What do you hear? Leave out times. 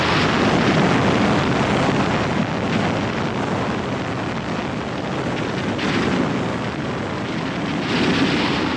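Wind rushing over a helmet-mounted camera's microphone at riding speed, with the Royal Enfield Interceptor 650's parallel-twin engine running underneath.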